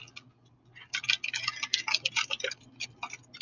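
Crunching of a Perk chocolate-covered wafer bar being bitten and chewed: a quick run of small crisp clicks and crackles, densest for about a second and a half from about half a second in.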